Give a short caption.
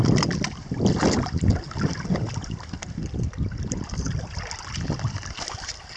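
Shallow lake water splashing and lapping against shoreline rocks, with wind rumbling on the microphone.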